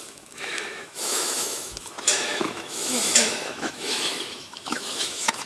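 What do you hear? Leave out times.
Horses breathing and sniffing close to the microphone.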